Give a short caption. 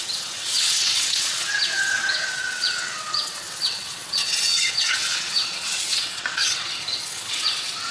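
Squid sizzling faintly on a hot stone slab over a wood fire, with birds calling.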